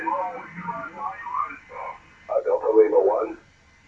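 Single-sideband voice received on the 20-metre amateur band through an Icom IC-7851 transceiver in upper sideband: thin, band-limited speech with no low bass, its loudest stretch about two and a half seconds in.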